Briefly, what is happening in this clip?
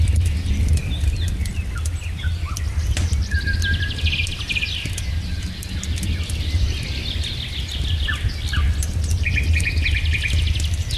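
Wood campfire crackling with scattered sharp pops.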